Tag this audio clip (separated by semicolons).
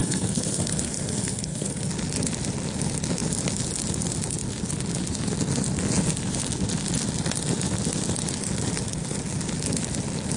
crackling; campfire; wood; crackle; ambience; loop; fire